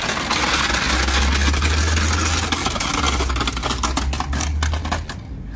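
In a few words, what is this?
toy wheels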